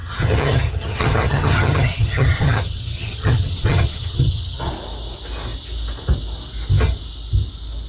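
Wooden shelf board knocking and scraping against metal shelf brackets as it is handled into place, in irregular knocks, the loudest about three and a half seconds in. Behind it, a steady high insect drone that stops near the end.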